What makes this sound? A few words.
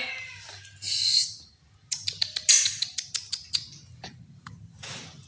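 baby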